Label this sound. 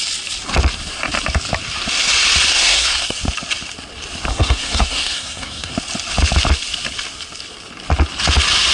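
skis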